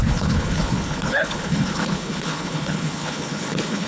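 Spikeball (roundnet) play: about five sharp slaps at uneven spacing as hands strike the small ball and it bounces off the net, with brief vocal calls near the start and about a second in.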